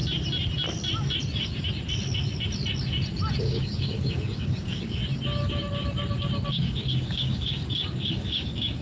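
A chorus of frogs calling, dense rapid calls repeating evenly several times a second over a low steady hum. About five and a half seconds in, a steady tone sounds for about a second.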